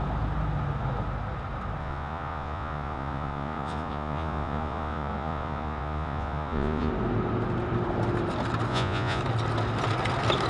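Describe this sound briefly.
Idling emergency-vehicle engines giving a steady low hum.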